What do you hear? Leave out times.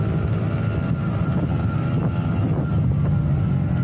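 Motor vehicle engine running steadily.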